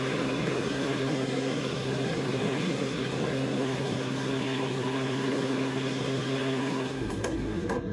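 A basement compressor running: a steady mechanical hum made of many even, level tones. About seven seconds in it gives way to a lower, duller hum.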